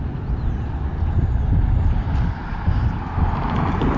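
Road traffic driving past, its tyre noise building over the last couple of seconds, over a low rumble of wind gusting on the microphone.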